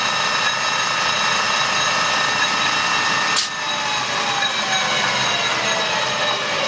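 Colchester Student lathe headstock running with a steady gear whine, its headstock freshly refilled with oil. About three and a half seconds in the start handle is thrown off with a clack, and the whine falls in pitch as the spindle and gears coast down.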